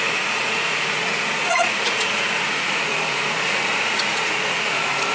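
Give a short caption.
John Deere 8335 tractor heard from inside the cab while working a field: a steady engine drone, broken by a few short sharp clicks and knocks.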